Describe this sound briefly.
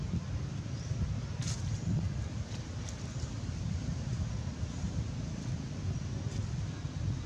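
Steady low outdoor rumble.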